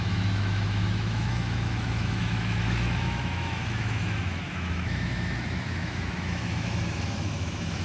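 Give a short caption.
Engine of a small tracked rice carrier running at a steady speed as it drives across the field loaded with sacks, a constant low drone.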